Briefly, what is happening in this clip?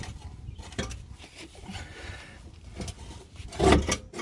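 Jeep ZJ Grand Cherokee's steel exhaust pipe and muffler being pushed and twisted together by hand: irregular scraping and knocking of metal on metal.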